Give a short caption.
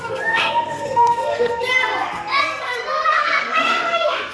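Children's voices, talking and calling out.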